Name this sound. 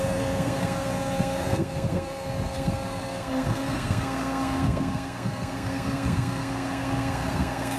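concrete vibrator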